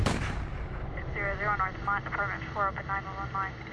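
A single loud gunshot bang right at the start. About a second later a voice speaks for a couple of seconds, sounding thin and narrow.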